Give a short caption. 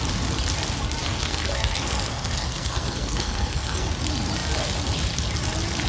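Water from a zoo drinking spout pouring and splashing onto wet concrete in a steady patter while an African elephant drinks from it.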